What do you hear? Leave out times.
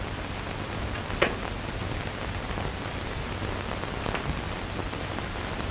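Steady hiss and crackle of an old optical film soundtrack with a low hum underneath, broken by a few faint clicks.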